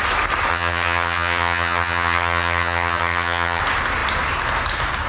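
Audience applauding, a steady patter of many hands clapping that eases off near the end.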